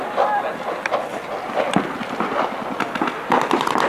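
Paintball markers firing: a few single shots about a second apart, then a quick burst of shots near the end.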